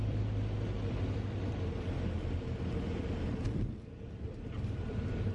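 Light single-engine piston plane's engine and propeller running at high power during the takeoff roll, a steady drone heard inside the cockpit. The loudness dips briefly about four seconds in.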